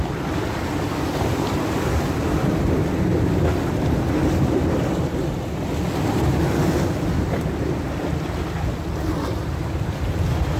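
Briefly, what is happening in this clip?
Sea waves washing and breaking against shore rocks.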